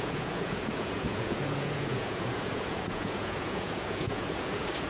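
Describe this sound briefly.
Steady rain falling: an even hiss with scattered sharp drips.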